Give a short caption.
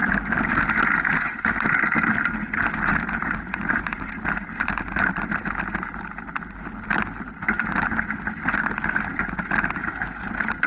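Mountain bike riding fast over a dirt and gravel trail, recorded from the handlebar: a steady rushing noise from the tyres and the ride, broken by frequent sharp rattles and knocks as the bike jolts over the ground.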